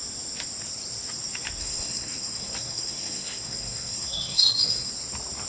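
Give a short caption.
Insects droning steadily at a high pitch.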